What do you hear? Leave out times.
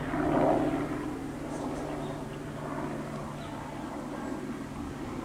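Eurocopter AS350 B2 Astar helicopter flying overhead: a steady low hum under the rush of its single turbine engine and three-blade main rotor.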